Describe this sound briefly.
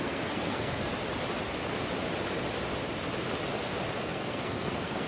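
Brown floodwater of a swollen river rushing and churning over and around a wooden low-water crossing: a steady, unbroken rush of water.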